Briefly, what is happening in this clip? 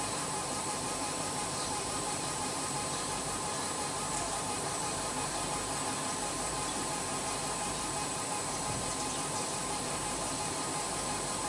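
150 W CO2 laser cutting and engraving machine running as it engraves glass: a steady mechanical whir with a constant high whine.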